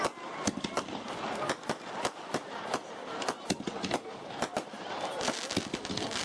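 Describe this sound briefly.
Fireworks display: many sharp bangs and crackles in quick, irregular succession.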